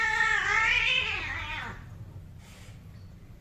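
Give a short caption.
Domestic cat caterwauling during mating.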